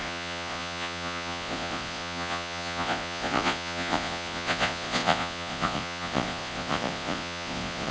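Hoofbeats of a ridden grey Connemara gelding: a run of sharp clip-clops that grow louder towards the middle, then fade away.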